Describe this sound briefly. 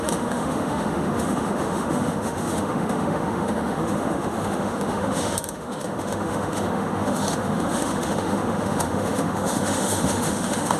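Plastic courier wrapping rustling and crinkling as it is peeled and pulled open by hand, over a steady background noise.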